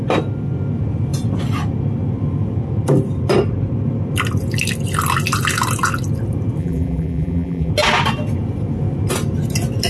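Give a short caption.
Metal spoon clinking against a small ceramic bowl.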